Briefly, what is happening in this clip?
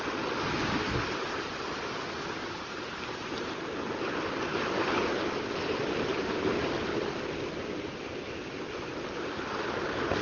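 Sea waves breaking and washing over the rocks of a jetty.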